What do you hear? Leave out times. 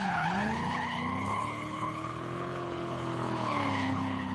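A car engine revving up and down with heavy wind buffeting on the microphone.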